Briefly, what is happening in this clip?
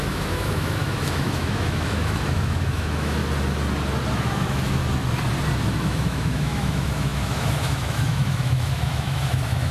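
Street traffic.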